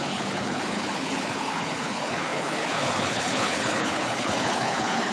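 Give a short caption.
City street traffic.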